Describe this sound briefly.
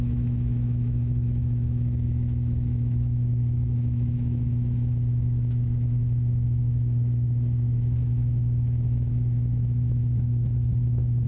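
Turboprop airliner's engine and propeller heard from inside the cabin at takeoff power: a loud, steady drone with a deep propeller hum.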